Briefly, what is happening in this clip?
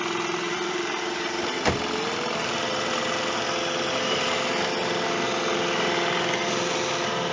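Robot vacuum cleaner running with a steady motor hum and whine.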